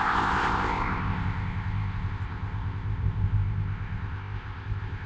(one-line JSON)
{"title": "Rose Garden, Allentown, PA, USA - Liberty & Ott", "date": "2014-12-05 08:37:00", "description": "I recorded this on the corner of Liberty st and Ott st with a Sony.", "latitude": "40.60", "longitude": "-75.52", "altitude": "115", "timezone": "America/New_York"}